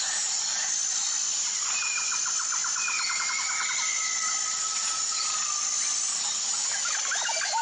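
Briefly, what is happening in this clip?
Birdsong over a steady, high insect chorus.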